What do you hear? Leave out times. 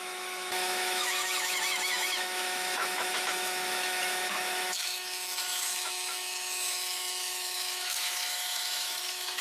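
Jointer (surface planer) of a combination woodworking machine running and planing boards in several passes: a steady motor hum, with loud rushing cutting noise each time a board is fed across the cutterhead.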